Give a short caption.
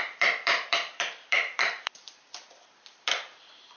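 Plastic cling wrap crinkling as it is pulled over a glass bowl.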